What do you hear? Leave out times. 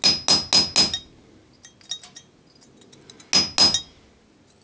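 Hammer blows on hand-held stamping and carving tools, cutting a face into a steel hook blank on the anvil. The blows come in quick bursts of four or five ringing strikes.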